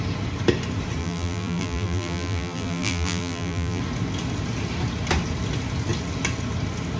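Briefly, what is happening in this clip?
Steady low whirr of a kitchen range hood fan, with the sizzle of pork frying in its own fat in a covered stainless Saladmaster pan and a handful of sharp pops scattered through.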